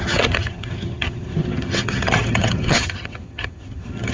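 Hands handling a carded action-figure blister pack: a few sharp plastic clicks and crinkles, the loudest about three seconds in, over a faint steady low hum.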